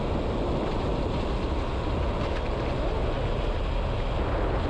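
Steady wind rumble on a GoPro 9's microphone while riding a road bike.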